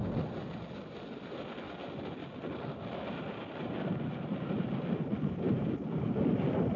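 Wind buffeting the microphone, a gusty rush that grows louder over the last few seconds.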